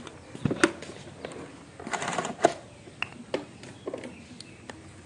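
Clicks and knocks of a used rice cooker and its inner pot being handled: a sharp click at the start, then scattered light taps about a second apart, with a brief rustle about halfway through.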